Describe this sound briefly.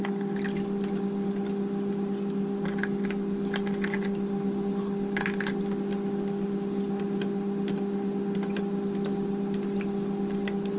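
A spoon stirring diluted coconut milk in a bowl, giving scattered light clicks and taps against the bowl, over a steady low hum.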